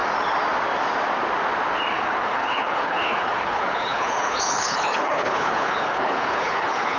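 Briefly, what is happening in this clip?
Small birds chirping in short calls over a steady background hiss.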